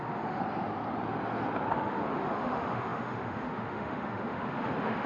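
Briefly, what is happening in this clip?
Road traffic.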